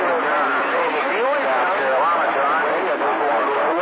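A voice received over a CB radio on channel 28 as long-distance skip, talking under a steady hiss of static, with the words hard to make out.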